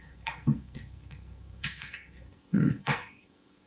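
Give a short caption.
Trading cards in plastic holders being handled against a wooden tabletop, giving a handful of short, sharp clicks and taps scattered through a quiet stretch.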